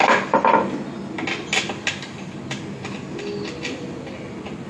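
Hand tool working screws into a plastic chair frame during assembly: a burst of sharp clicks and knocks in the first second, then lighter scattered clicks.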